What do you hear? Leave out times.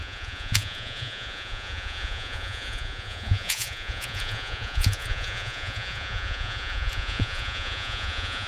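Drift trikes rolling and sliding downhill on asphalt on their hard plastic rear sleeves: a steady hiss that grows louder as speed builds, over low wind rumble on the microphone. A few sharp knocks and clicks stand out.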